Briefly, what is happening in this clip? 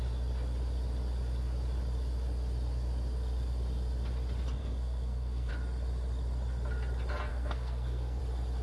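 Truck-mounted borewell drilling rig running steadily, its engine giving a loud, low, even drone.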